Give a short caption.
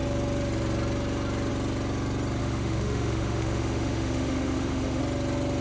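Motor of a small motorised calf-feeding cart running steadily at an even, unchanging pitch.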